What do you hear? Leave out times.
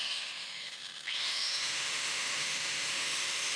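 Corded angle grinder running a bristle disc against a metal drill-press cover plate, a steady high abrasive hiss over the motor's hum, stripping paint and rust.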